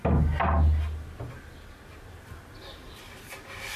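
Pine boards knocking against each other twice in quick succession as they are set down leaning against a wall, then a light scrape of wood shifting near the end.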